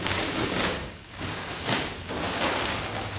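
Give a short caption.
Thin plastic bag rustling and crinkling in irregular bursts as a wrapped part is pulled out of it by hand.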